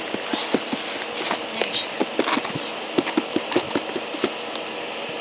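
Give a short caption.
Black-footed ferret scrabbling in a tilted plastic pet carrier.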